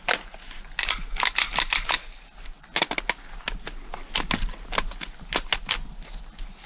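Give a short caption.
Ruger 10/22 .22 LR rifle firing.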